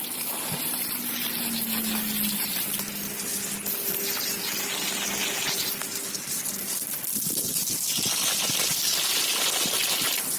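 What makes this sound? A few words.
garden hose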